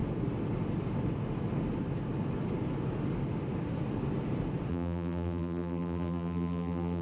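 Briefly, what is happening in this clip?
Inside the cab of a 2016 Kenworth T680 semi truck with a Paccar MX13 diesel, cruising at highway speed: a steady low drone of engine and road noise, with a faint steady whine.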